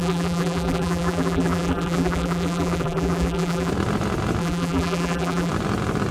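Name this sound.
drag motorcycle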